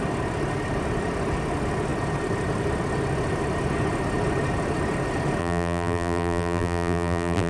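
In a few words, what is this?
car engine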